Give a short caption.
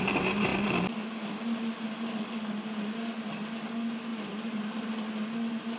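Countertop blender running with eggs, oil and orange pieces in the jar.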